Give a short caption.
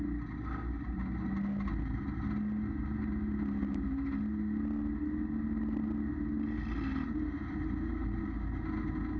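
Dirt-track race car's engine running, heard from inside the cockpit, with the revs wavering up and down.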